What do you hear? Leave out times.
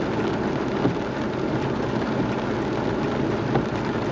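Steady noise inside a moving car, road and engine noise mixed with heavy rain on the body and windscreen.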